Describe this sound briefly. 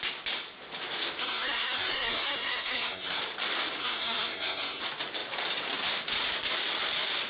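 Steady rustling with many short clicks, from a small group moving about a room: shuffling footsteps, clothing and paper, with handling noise from a handheld camera.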